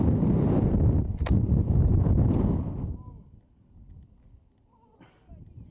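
Wind buffeting the microphone of a body-worn action camera as a rope jumper swings on the rope, with a sharp knock about one and a half seconds in. The rush dies away about three seconds in, leaving faint distant voices.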